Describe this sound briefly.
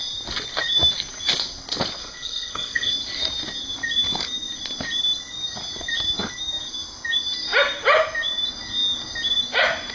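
Night insect chorus of crickets chirping in fast, evenly repeating pulses, over scattered knocks and rustles of a phone being handled close to the microphone.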